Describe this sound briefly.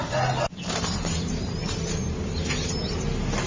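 Wings fluttering and feathers rustling as a young zebra dove chick begs and is crop-fed by a ring-necked dove, with scattered soft knocks and a steady low hum underneath.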